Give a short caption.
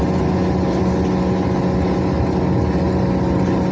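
Steady engine hum and tyre and road noise of a moving vehicle, heard from inside the cabin.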